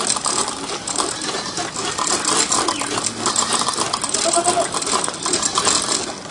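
Fast, irregular light clicking and rattling from a wooden handloom being worked by hand.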